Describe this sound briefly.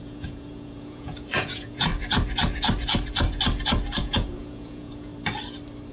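Chef's knife slicing fresh ginger root on a bamboo cutting board.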